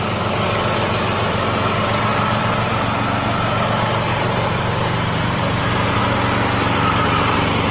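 The single-cylinder Lifan petrol engine of a Vezdekos TS 1000 walk-behind brush mower running steadily as the mower moves across grass.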